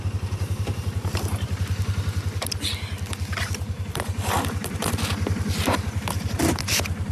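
A truck engine idling with a steady, rapid low pulsing, with a few clicks and scrapes over it in the middle and later part.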